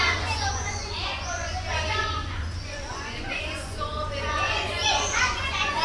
Via Leone Amici, Serra De Conti AN, Italia - Kindergarten exit caught from under an arch
Sony Dr 100 with windscreen (like all my recordings on this map).